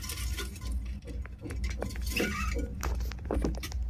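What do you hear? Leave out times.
Irregular clicks, taps and scrapes of a phone being handled against a budgerigar nest box, over a steady low rumble.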